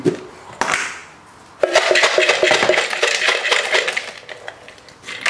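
Dry peanuts rattling and clattering in a metal bowl as they are tipped out into a plastic bowl. The dense clatter starts about one and a half seconds in and goes on for a few seconds.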